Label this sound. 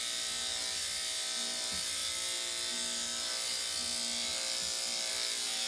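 dog clipper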